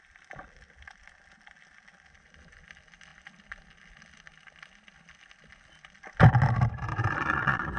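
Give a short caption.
Water picked up by a camera underwater: faint clicking and crackling.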